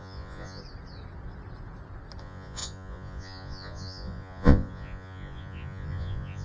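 Birds chirping in short, repeated curling calls over a low steady rumble, with one loud low thump about four seconds in.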